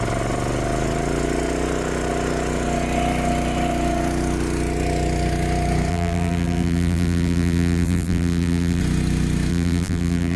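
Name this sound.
small engine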